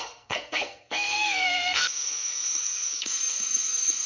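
Air drill spinning a brake caliper hone in a floor jack's oiled steel cylinder bore to clean out surface rust. A few short trigger blips come first, then from about a second in it runs at a steady high whine.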